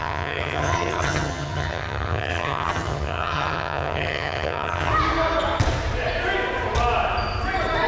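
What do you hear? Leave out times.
Dodgeballs being thrown and bouncing on a wooden gym floor, many sharp hits scattered throughout, mixed with players' shouts and chatter echoing in a large gymnasium.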